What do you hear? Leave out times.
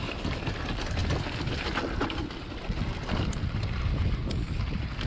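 Wind buffeting the microphone of a camera on a mountain bike riding down a rocky dirt trail, a steady low rumble. Tyres run over stones and the bike rattles, with scattered sharp clicks.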